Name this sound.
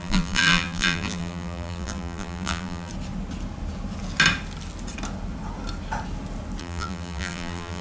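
repair tools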